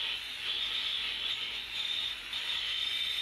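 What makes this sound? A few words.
angle grinder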